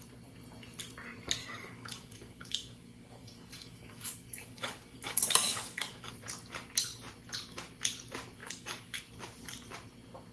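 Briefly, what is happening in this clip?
Close-miked eating of instant ramyeon noodles.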